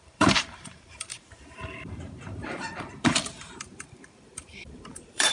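Freestyle stunt scooter landing and slamming on concrete: three sharp clacks, about half a second in, about three seconds in, and near the end. The last is followed by a brief metallic ring, with the faint rumble of wheels rolling between the hits.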